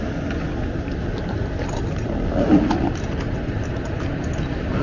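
Tools and meter leads rattling and clinking as they are handled in a tool bag, with a couple of louder knocks about two and a half seconds in and near the end, over the steady running noise of the air handler.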